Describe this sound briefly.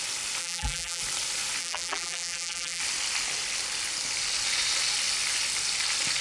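Flour-coated chicken breasts shallow-frying in hot oil in a frying pan, a steady sizzle.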